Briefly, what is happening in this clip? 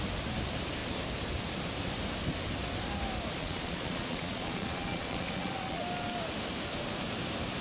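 Steady rushing noise throughout.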